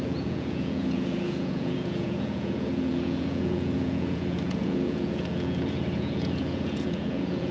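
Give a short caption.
Steady low motor hum made of several held tones, with a few sharp clicks.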